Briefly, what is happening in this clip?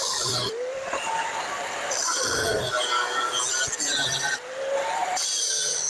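Angle grinder cutting steel square tubing with a cutting disc: the disc shrieks through the metal in repeated passes over a steady motor whine that dips and recovers with each pass.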